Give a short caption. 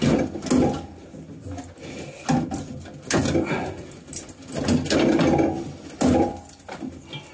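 Irregular metallic knocks, clunks and scrapes as the stainless-steel heat exchanger (heat cell) of a Worcester Bosch combi boiler is twisted and worked loose from its mountings and lifted out of the casing by hand.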